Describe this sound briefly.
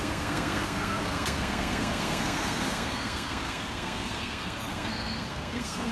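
Street ambience: a car driving slowly past with a low, steady engine and tyre rumble, over faint voices of people nearby.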